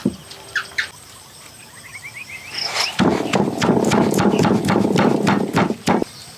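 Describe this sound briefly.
Wooden pestle pounding rapidly in a stone mortar, crushing a chilli paste. It comes in three bouts.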